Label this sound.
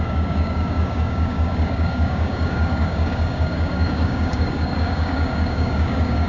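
freight train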